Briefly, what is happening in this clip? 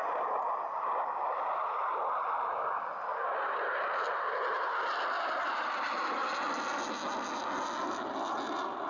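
Twin RD-33MK turbofan engines of a MiG-29M2 fighter jet, a loud steady jet roar as the aircraft manoeuvres overhead.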